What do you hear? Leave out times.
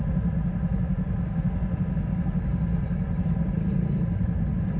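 Motorcycle engines idling in slow, stop-and-go traffic: a steady low rumble with a constant drone, and a few faint clicks scattered through it.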